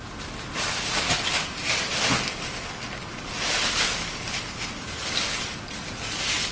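Paper napkin rustling and crinkling in several short bouts as sticky fingers are wiped clean of maple syrup.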